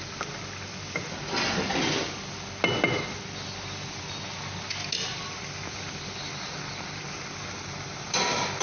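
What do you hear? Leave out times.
A utensil scraping and knocking against a stainless steel pan of bitter melon and egg, in a few short strokes.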